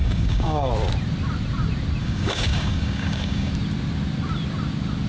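A 56-degree golf wedge striking the ball once about two and a half seconds in: a single sharp, crisp click. Wind rumbles on the microphone at the start and fades.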